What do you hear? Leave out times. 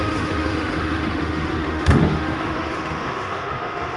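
Isuzu Elf NKR's four-cylinder diesel engine idling steadily.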